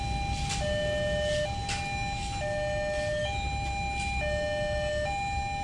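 Railway level-crossing warning alarm sounding a steady two-tone signal that alternates between a lower and a higher note about once a second, still going as the barrier arms lift after the train has passed. Road traffic idles underneath.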